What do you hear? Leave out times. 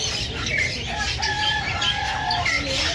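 Many caged birds calling at once: a dense, continuous chatter of short high chirps, with squawks and a few longer, lower calls mixed in.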